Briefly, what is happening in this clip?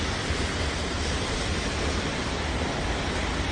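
Steady city traffic noise: an unbroken low rumble with an even hiss over it.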